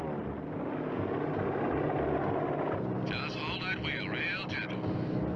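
Propeller aircraft engine droning steadily and swelling to a peak about halfway through. A brief high-pitched voice-like sound rides over it in the second half.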